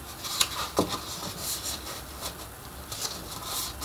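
Sheet of paper rustling as it is handled and wrapped around a chipboard tube, with a few light clicks and taps.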